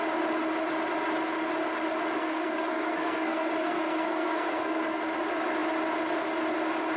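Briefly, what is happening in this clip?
A BC Ferries Salish-class ferry's engines and machinery running with a steady, even drone, a hum of fixed tones over a rushing noise.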